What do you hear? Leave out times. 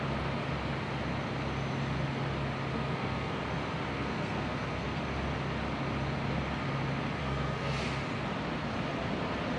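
Steady low drone of fire engines' diesel engines running.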